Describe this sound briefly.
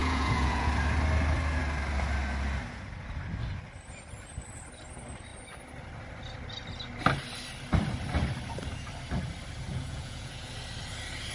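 Side-loading recycling truck running at the kerb: a long hiss of air with several clunks and knocks as the bin is worked.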